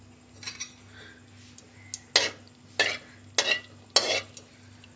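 Slotted metal spoon stirring cardamom pods in hot ghee, clinking and scraping against a metal kadhai. There are four sharp clinks about half a second apart in the second half.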